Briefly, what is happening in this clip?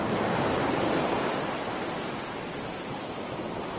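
Small waves breaking and washing up onto a sandy beach.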